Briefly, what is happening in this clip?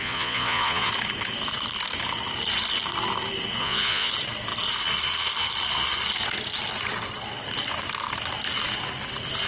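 Handheld milk frother running steadily, its wire whisk spinning in egg yolk beaten with sugar in a glass mug: a steady high whine with uneven rattling.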